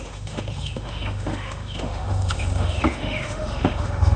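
Chickens clucking: a run of short, high, falling calls repeating every few tenths of a second, with small clicks and taps from people eating by hand off plates. A low hum grows louder near the end.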